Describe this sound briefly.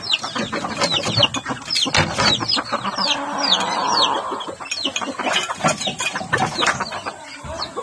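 Young chickens peeping in a rapid stream of high, quick, falling chirps, mixed with clucking.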